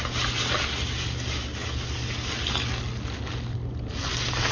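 A thin plastic shopping bag crinkling and rustling as it is handled, with a brief pause about four seconds in.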